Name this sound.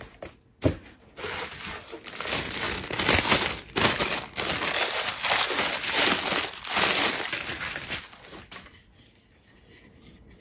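plastic wrapping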